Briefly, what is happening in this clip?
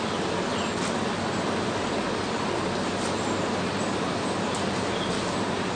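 Steady background hiss with a few faint, light clicks of hands against steel bowls as two people eat rice by hand.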